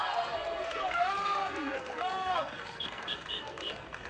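Several voices shouting and cheering at once just after a goal, loudest in the first two and a half seconds and then dying down. Near the end come a few sharp claps and four short high pips in quick succession.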